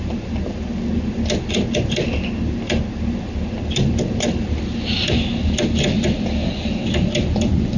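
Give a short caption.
Golden hamster licking the metal spout of a cage water bottle, making sharp ticking clicks.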